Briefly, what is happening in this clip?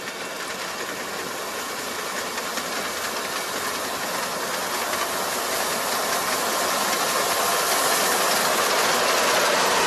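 Kubota ER470 four-row combine harvester running as it cuts lodged, typhoon-flattened rice: a steady mechanical drone of engine and harvesting machinery.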